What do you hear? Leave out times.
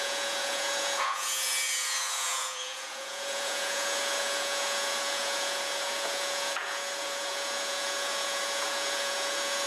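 Sliding compound miter saw crosscutting 2x4 lumber, with a few clicks of handling first.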